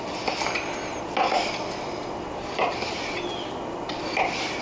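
Kitchen knife slicing a venison backstrap into medallion steaks, the blade tapping the plastic cutting board as each slice goes through: four faint taps about a second and a half apart, the first one doubled.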